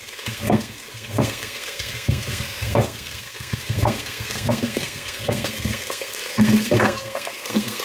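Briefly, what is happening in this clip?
Onions, potatoes and broccoli stems sizzling as they fry in oil in a steel pot, with many irregular sharp knocks of a knife on a cutting board and of utensils against the pot.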